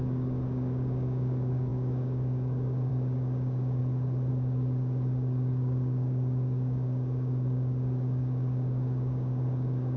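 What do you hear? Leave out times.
Cabin drone of a Beechcraft King Air F90's twin turboprop engines and propellers in climbing flight: a steady low hum over a rushing hiss.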